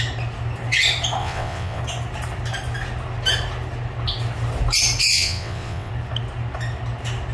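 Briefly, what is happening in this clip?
Lovebirds (Agapornis) calling with sharp, high-pitched chirps.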